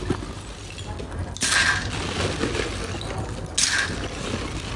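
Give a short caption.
Hard, brittle shards of roasted multani mitti (fuller's earth clay) dropped and shuffled by hand into a perforated steel sieve: sharp clinks and clatters of clay on metal, about half a dozen loud ones spread through, with quieter rustling and scraping of the pieces between them.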